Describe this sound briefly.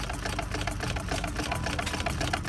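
1928 Globe half-horsepower hit-and-miss engine running, a fast, steady mechanical clatter of closely spaced clicks.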